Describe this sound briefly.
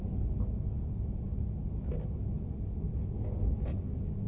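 Steady low rumble in the background.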